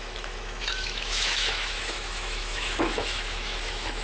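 Bell pepper strips sizzling in hot oil and butter in a non-stick pan. The sizzle swells about a second in as more strips drop in, with a few knocks and scrapes of a wooden spatula stirring them.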